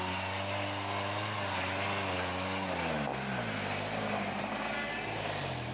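1989 Ford Ranger 4x4's engine revving under load as it crawls up a steep rock slope, the revs rising and falling. Just before the middle there is a sharp knock, and the revs drop lower for the rest.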